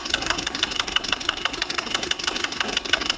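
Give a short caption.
A 1956 Lister LD1 single-cylinder diesel stationary engine running steadily at slow speed, with an even, rapid beat of its firing strokes. It has been slowed down from its rated 1500 rpm.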